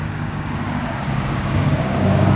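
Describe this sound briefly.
Heavy diesel tractor-trailer engine running steadily as the rig hauling a loaded excavator lowboy moves off, with two short bursts of hissing air from its brake system.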